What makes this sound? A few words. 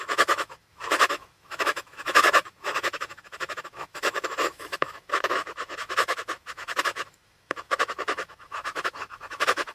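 pencil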